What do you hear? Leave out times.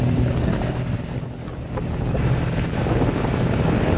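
A small boat's motor running steadily, with wind buffeting the microphone and water rushing past the hull.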